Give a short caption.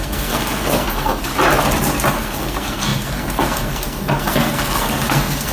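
Many rats scurrying and scrabbling over a wire-mesh lid, a wooden ramp and a glass tank: an irregular patter of claw scratches and light taps.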